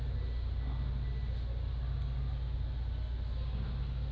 In the dock, In the visitor center, Waiting for a boat
福建省, Mainland - Taiwan Border, 4 November 2014, 12:35